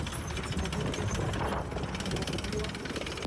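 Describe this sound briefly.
Dense, continuous rapid gunfire and explosions from a night live-fire military exercise.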